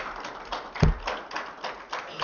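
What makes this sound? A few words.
applause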